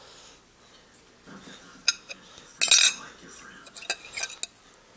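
Sharp clinks and a clatter of small hard objects: one clink about two seconds in, a louder clatter a little before the middle, then a few lighter clicks.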